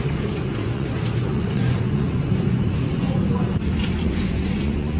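Steady low hum of supermarket freezer cabinets running, with faint voices in the background.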